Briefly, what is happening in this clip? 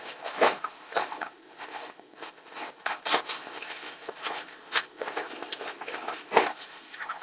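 Cardboard shipping boxes being opened and unpacked by hand: irregular rustling of cardboard and plastic packing, with scattered knocks and clicks as parts are handled.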